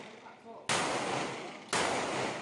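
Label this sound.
gunshot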